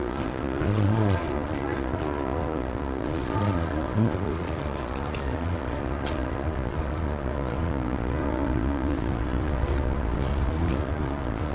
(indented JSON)
{
  "title": "returning to the Alexanderplatz TV tower in winter, Aporee workshop",
  "date": "2010-02-01 13:37:00",
  "description": "radio aporee sound tracks workshop GPS positioning walk part 6 winter 2010",
  "latitude": "52.52",
  "longitude": "13.41",
  "altitude": "43",
  "timezone": "Europe/Tallinn"
}